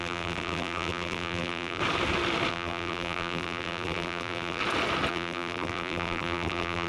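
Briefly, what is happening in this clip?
Bicycle tyres rolling over a crushed-limestone trail: a steady gritty crackle with some steady hum beneath.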